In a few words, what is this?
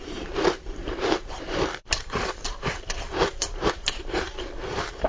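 chewing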